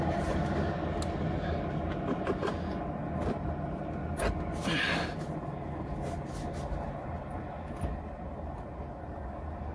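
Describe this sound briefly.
Handling noise of a cable being pulled and fed through a school bus's metal wall panel: scattered light clicks and scrapes.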